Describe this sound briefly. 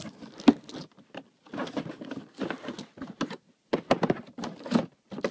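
Cardboard toy box being handled and opened: irregular scraping, tapping and rustling of cardboard and packaging, with many short clicks.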